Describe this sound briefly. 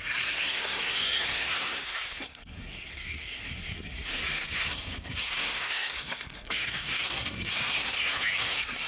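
Brushless electric RC rock buggy's motor and gears whining as it throttles on and off over dirt and a mound, in spurts with short let-offs, over a low rumble.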